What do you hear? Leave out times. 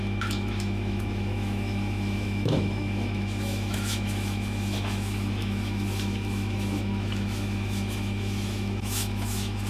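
Steady low electrical hum of kitchen equipment, with a few sharp knocks and clicks.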